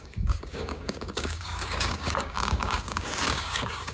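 Paper rustling and crinkling as a page of a picture book is turned by hand, with a few soft taps.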